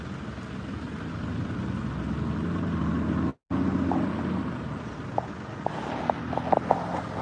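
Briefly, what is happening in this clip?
Car engines running close by in street traffic, a steady low hum.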